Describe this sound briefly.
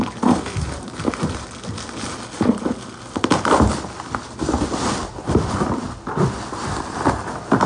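Bubble wrap and plastic packaging crinkled and torn off a cardboard shoe box, in irregular rustling bursts.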